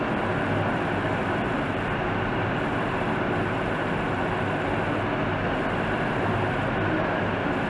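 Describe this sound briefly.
Steady background noise with no speech.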